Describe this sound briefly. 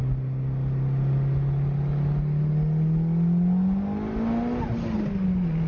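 Turbocharged 4G63 four-cylinder of a first-generation Eagle Talon, running E85 at about 26 psi of boost, heard from inside the cabin.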